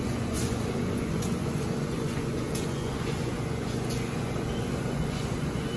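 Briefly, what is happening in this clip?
Steady low hum of a New York City subway train standing in the station with its doors open, its onboard equipment running, with a few faint clicks over it.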